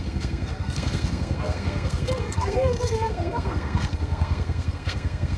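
A rapid, steady low throbbing like an engine idling, under people talking in the background, with a few faint knocks of bricks being shifted.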